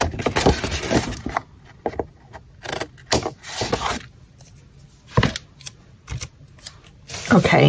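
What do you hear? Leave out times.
Washi tape being pulled from its roll and pressed along the seam of kraft-paper pages, with paper rustling, scratchy rubbing and occasional clicks and taps as the paper is handled.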